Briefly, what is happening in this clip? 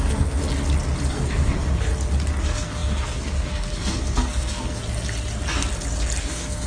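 Water pouring from a watering can onto a compost pile, a steady sprinkling and trickling, over a low rumble.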